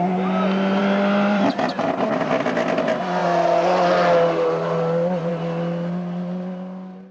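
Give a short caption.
Rally car engine running hard through a bend, its pitch falling and rising with the throttle and gear changes.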